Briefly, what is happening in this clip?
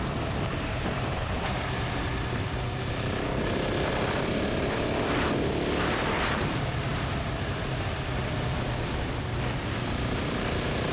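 KTM 690 Enduro R's single-cylinder four-stroke engine running under way, its pitch rising and falling several times with the throttle, over a steady rush of wind and road noise.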